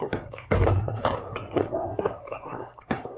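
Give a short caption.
Close-miked wet squishing and sticky clicks of fingers mashing and mixing cooked rice with dal tadka on a plate, with some chewing.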